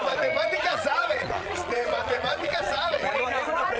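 Several adults talking over one another at once: overlapping chatter with no single clear voice.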